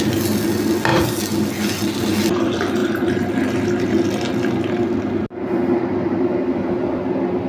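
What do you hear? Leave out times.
Metal spatula scraping and tapping against a nonstick frying pan as an egg-and-banana omelette sizzles, over a steady low hum.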